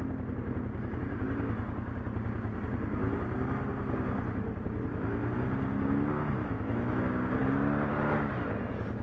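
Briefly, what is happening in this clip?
ATV engine running under load on a rough trail.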